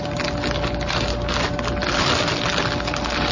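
Clear plastic bag crinkling and rustling in a dense run of small crackles as it is pulled off a model horse.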